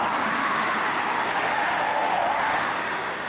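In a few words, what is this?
traffic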